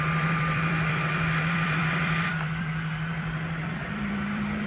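A steady low electric hum with a faint hiss, stepping up slightly in pitch about four seconds in.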